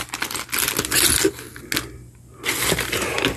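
Plastic packing crinkling and rustling as hands rummage through a cardboard shipping box of bubble wrap, tissue paper and plastic bags. It comes as a run of small crackles, breaks off for a moment a little after halfway, then resumes.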